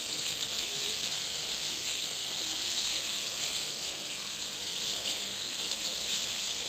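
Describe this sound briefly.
Dense chorus of many small wild birds chirping and twittering together in a tree, a constant high-pitched chatter without pause.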